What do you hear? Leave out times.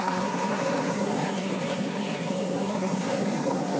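JCB backhoe loader's diesel engine running steadily while working. Its pitch shifts slightly up and down a few times as the load and throttle change.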